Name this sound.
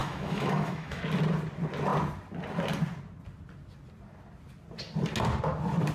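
ride-on suitcase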